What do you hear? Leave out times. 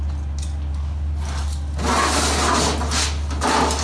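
Aluminum trim coil being handled and bent on a portable siding brake: the thin sheet wobbling and rattling and the brake clanking as its handles are worked, in a string of separate clanks and rattles.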